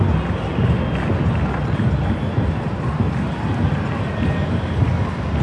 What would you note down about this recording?
Roma, Piazzale Flamino, Demonstrators block traffic.